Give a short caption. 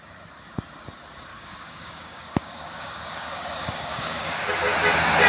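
Heavy trucks and a bus passing by on a road, their engine drone and tyre noise swelling and fading with each pass.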